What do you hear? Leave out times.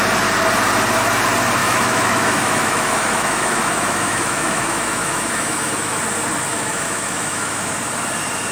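Diesel locomotive of a 15-inch-gauge miniature railway pulling its coaches into the station.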